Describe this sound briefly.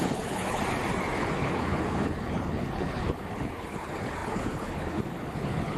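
A three-car Class 165 Networker Turbo diesel multiple unit arriving along the platform, its engines and wheels on the rails growing steadily louder as it approaches and runs close past.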